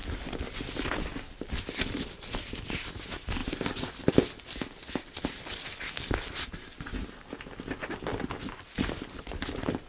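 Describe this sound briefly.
Close-miked nitrile gloves being pulled on and worked over the hands, crinkling and crackling with many small irregular snaps.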